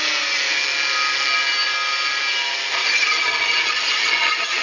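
DeWalt corded angle grinder cutting through 3/16-inch steel plate: the motor runs at a steady high whine under the dense grinding noise of the disc in the steel.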